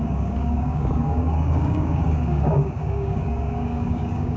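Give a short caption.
City bus running, heard from on board: a deep, steady engine rumble with a faint whine that rises and falls in pitch.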